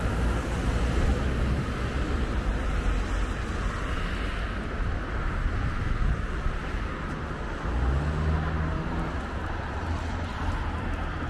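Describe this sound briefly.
Road traffic.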